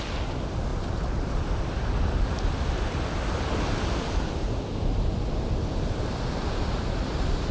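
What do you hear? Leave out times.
Surf washing up a sandy beach, with wind buffeting the microphone in a steady low rumble.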